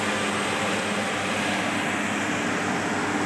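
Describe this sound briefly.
Asphalt paver's diesel engine running steadily under working load, a loud continuous drone that holds the same pitch throughout.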